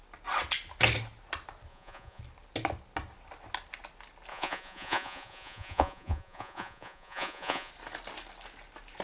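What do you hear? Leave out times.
Small cardboard boxes of Topps Triple Threads baseball cards being handled and set down on a table: irregular knocks and short rustles.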